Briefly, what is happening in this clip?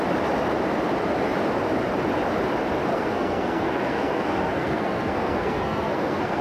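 Steady rushing of a fast mountain river running over rocks and riffles.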